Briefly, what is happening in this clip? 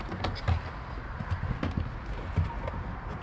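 Scattered clicks and knocks of a plastic bilge hatch cover being worked loose and lifted open on a fibreglass boat deck, with corrugated hoses being pushed aside.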